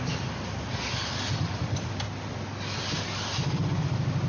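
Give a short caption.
A motor vehicle engine running.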